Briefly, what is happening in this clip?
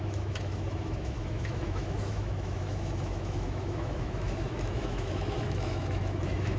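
Semi-truck's diesel engine and road noise heard from inside the cab while driving: a steady low drone.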